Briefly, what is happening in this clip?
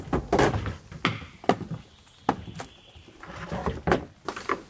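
A hard plastic storage box being handled and lifted out of a truck-bed drawer: a string of knocks and clunks of hard plastic, with scraping and rustling in between.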